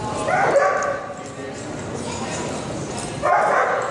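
Dogs barking and yipping in rough play: two loud bouts, one about half a second in and one near the end.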